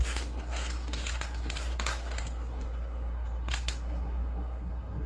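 Short crackling and crinkling noises, several in the first two seconds and a couple more near four seconds in, from a child handling a plastic jelly bean packet and eating jelly beans, over a steady low hum.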